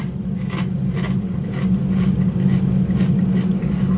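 Crunchy corn tortilla chips being chewed, an uneven run of crisp crunches with a steady low hum underneath.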